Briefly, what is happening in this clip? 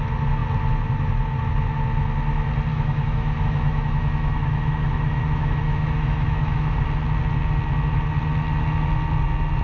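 Open-cockpit gyroplane's engine and pusher propeller droning steadily in flight, with wind rush.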